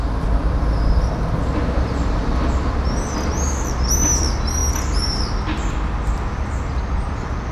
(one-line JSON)
{"title": "all the mornings of the ... - may 14 2013 tue", "date": "2013-05-14 06:52:00", "latitude": "46.56", "longitude": "15.65", "altitude": "285", "timezone": "Europe/Ljubljana"}